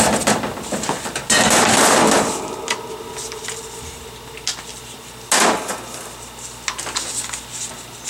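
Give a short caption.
An aluminium Hydro-Gear hydraulic pump being turned over and set down on newspaper by gloved hands.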